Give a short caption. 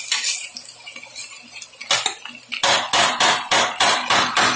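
Chicken, bell peppers and onion sizzling in a stainless steel pan, with a metal utensil knocking and clattering against the pan.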